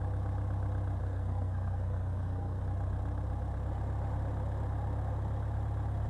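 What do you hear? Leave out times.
Farmall Cub tractor's small four-cylinder petrol engine running steadily, with an even, low drone.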